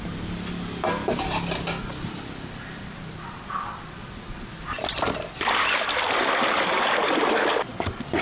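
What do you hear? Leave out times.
Kitchen knife chopping sea snail meat on a wooden cutting board.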